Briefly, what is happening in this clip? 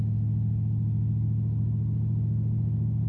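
Pickup truck's exhaust droning at a steady engine speed while driving, loud and deep, its tips holed.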